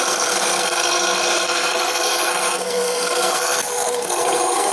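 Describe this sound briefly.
Band saw running and cutting through pine boards: a steady motor hum with the blade rasping through the wood, its tone changing abruptly a few times.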